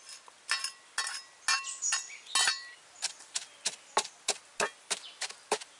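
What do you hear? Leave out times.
A wooden pestle pounding curry paste in a deep wooden mortar: first scattered knocks with some short clinks as ingredients go in off a ceramic plate.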